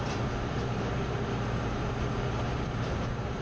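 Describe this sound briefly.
Kubota tractor's diesel engine running steadily, with frequent clacks and rattles from the tractor and its hay wheel rake.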